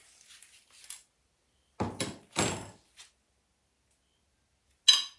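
Transmission clutch plates, steels and frictions from an automatic transmission's low reverse clutch pack, being handled and set down on a wooden bench. Two dull clunks come about two seconds in, and a short metallic clink rings briefly near the end.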